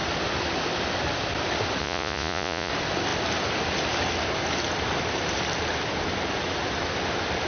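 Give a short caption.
Steady rushing of flowing river water.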